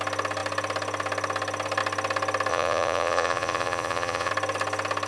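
Normal-8 film projector running: a rapid, even mechanical clatter over a steady motor hum.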